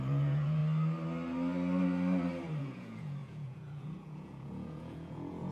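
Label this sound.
ATV engine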